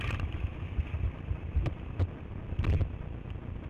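Whitewater rapids rushing around a raft, with water slapping and splashing against the raft and camera in several sharp bursts over a low, uneven rumble.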